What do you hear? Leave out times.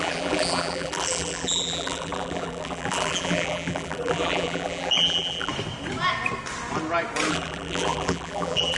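Indistinct voices in a large hall, with sharp knocks and thuds scattered through, echoing off the hall.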